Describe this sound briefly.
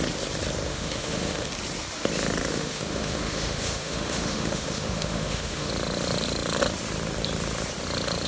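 Soft, steady purring of a Siamese-type kitten being stroked, with a couple of small clicks.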